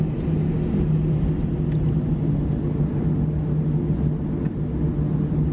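Cabin noise of an Airbus A319 rolling off the runway onto the taxiway just after landing: a steady low rumble and hum from the engines and the wheels on the tarmac, heard from a seat over the wing.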